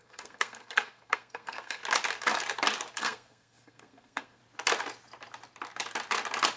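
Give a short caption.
Plastic toy links and pieces on a baby's activity jumper clicking and rattling as they are handled, in two spells of rapid clatter.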